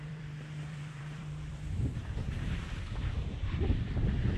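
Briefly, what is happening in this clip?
Skis scraping and hissing through heavy snow on a steep run, with wind buffeting the microphone.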